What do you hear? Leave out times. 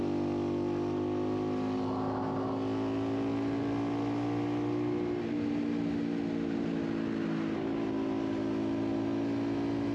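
Zontes U1 125's single-cylinder engine running through a Turbokit GP H3 aftermarket exhaust while riding.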